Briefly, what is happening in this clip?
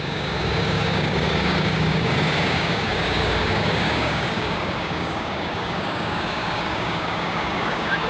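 Diesel engine of a large multi-axle mobile crane powering up as the crane drives across the site.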